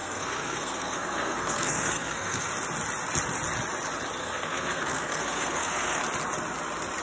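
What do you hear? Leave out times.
Shark vacuum cleaner running with its nozzle on carpet, sucking up foam beads, hair and grit, with scattered small clicks of debris going up the wand.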